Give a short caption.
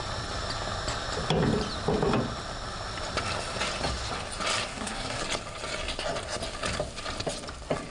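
A butter, flour and ale mixture sizzling in a saucepan while a spoon stirs it, over a steady hiss.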